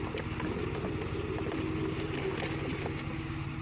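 A small engine idling steadily, with scattered light clicks and slaps from live fish being handled in a plastic bucket.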